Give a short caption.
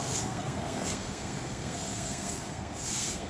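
Steady street-traffic noise.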